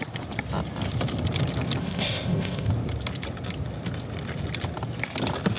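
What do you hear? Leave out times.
Plastic wiring-harness connectors being pinched and unplugged from the back of a car's factory stereo head unit: scattered small clicks and rattles.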